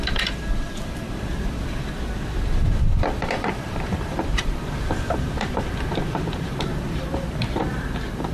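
A screwdriver prying at the plastic grille of a 10-inch car subwoofer: scattered plastic clicks and creaks, with a louder cluster of clicks about three and a half seconds in.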